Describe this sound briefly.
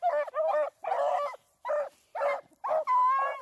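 A pack of beagles baying almost continuously as they work a scent trail through brush, several voices overlapping in quick yelps and bays.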